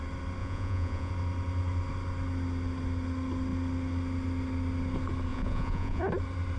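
Motorboat engine running steadily at speed while towing a parasail, a constant low drone with a steady hum over it. A short wavering cry cuts through about six seconds in.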